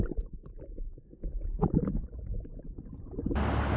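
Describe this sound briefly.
River water splashing and sloshing right at a camera held at the surface, in three or four short bursts.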